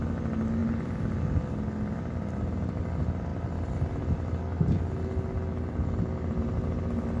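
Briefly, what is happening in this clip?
An engine running steadily, its pitch wavering up and down for a stretch.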